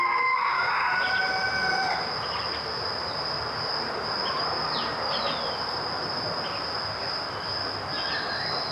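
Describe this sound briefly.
Outdoor nature ambience: a steady high insect drone over a constant hiss, with scattered short bird chirps.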